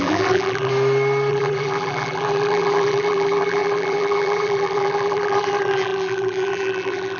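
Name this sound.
thickness planer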